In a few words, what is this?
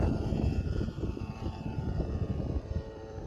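model aircraft engine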